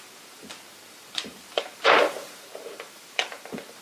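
Light clicks and rustles of white wired earphones being untangled and handled over a desk, with a louder brushing knock about two seconds in.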